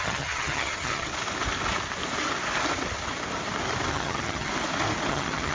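Skis sliding over packed snow: a steady scraping hiss, with some wind rumbling on the microphone.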